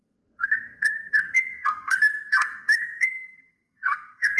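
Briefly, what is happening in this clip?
Yellow-vented bulbul (trucukan) singing.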